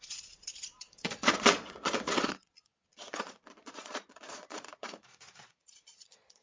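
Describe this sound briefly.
Stainless steel forks and spoons clinking and rattling as they are laid by hand into a plastic cutlery tray in a drawer.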